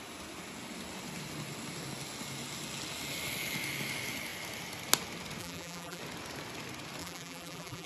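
N-scale model freight train running past on its track, with the small locomotive motor whining as it passes about two and a half to three and a half seconds in, over the steady noise of the wheels on the rails. A single sharp click comes about four and a half seconds in.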